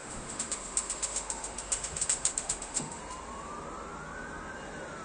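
Emergency-vehicle siren wailing, its pitch sliding slowly down, then up, then down again, over a low steady wind rumble.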